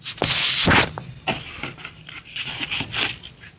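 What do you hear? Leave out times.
Cardboard box flaps, plastic wrapping and a paper manual rustling and crinkling as they are handled.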